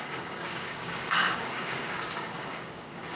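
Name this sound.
frying pan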